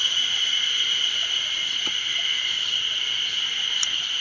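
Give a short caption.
Insects trilling steadily at a high pitch throughout.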